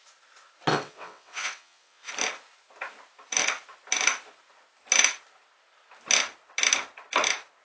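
Screwdriver working the screws in the top cap of a sailboat winch drum: short metal-on-metal clinks and scrapes, irregular, roughly one or two a second with short pauses between.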